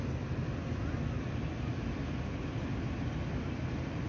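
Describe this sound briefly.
Passenger train running along the track, a steady low rumble of the coach and its wheels heard from an open door.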